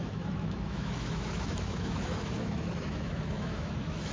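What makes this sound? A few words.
sea waves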